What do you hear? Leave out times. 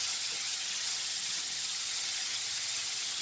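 Steam locomotive No. 340 Frederick North, a 1945 Stephenson-built 0-6-0, hissing loudly and steadily as it lets off steam.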